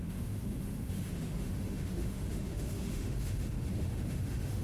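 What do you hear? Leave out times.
Freight train cars rolling past at close range: a steady, loud rumble of steel wheels on the rails, with a few sharp clicks as wheels cross rail joints.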